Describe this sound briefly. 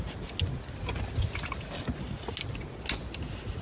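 Back-lock folding knife with a Damascus blade being folded shut: faint handling ticks.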